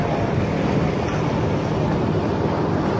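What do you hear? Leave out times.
Steady rushing noise of wind on an outdoor microphone, with no distinct events standing out.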